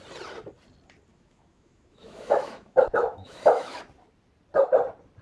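Cordless drill-driver running in short trigger bursts as it drives screws through a metal speaker grille into the cabinet. In the middle come four loud, short, sharp sounds, louder than the drill.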